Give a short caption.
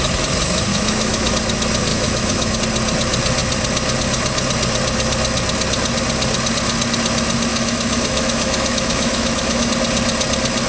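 3.0L MerCruiser four-cylinder marine engine running with a persistent ticking noise that its owner cannot explain.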